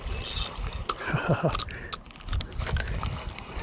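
A man laughing briefly about one and a half seconds in, over low wind rumble on the microphone, with a few scattered small clicks.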